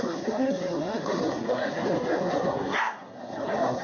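Hall full of people chatting, with a bull terrier barking among the crowd.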